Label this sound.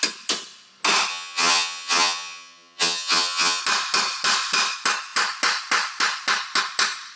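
sledgehammer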